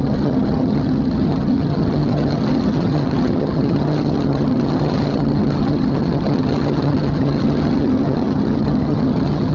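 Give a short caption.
2003 Kawasaki ZX-6R's inline-four engine with a full Hindle titanium exhaust, cruising at a steady pace.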